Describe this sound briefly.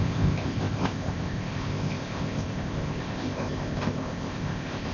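Canadian Pacific Christmas train's diesel locomotive sounding its multi-note air horn at a grade crossing.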